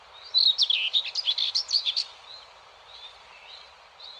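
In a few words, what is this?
bird bathing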